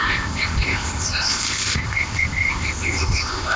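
Mute swan cygnets peeping softly: a steady string of short, high chirps several times a second, with a few thinner falling whistles above them. A single sharp click comes about halfway through.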